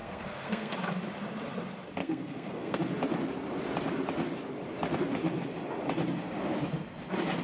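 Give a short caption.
JR West 113 series four-car electric multiple unit passing close by, its wheels clattering over the rail joints.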